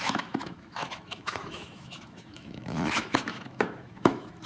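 Hands handling a white cardboard packaging box: a string of short scrapes, rubs and light knocks as the box is moved about and its contents handled.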